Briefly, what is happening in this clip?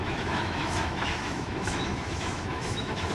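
Narrow-gauge steam locomotive moving slowly along the track, with clanking and sharp clicks from its running gear and wheels on the rail joints.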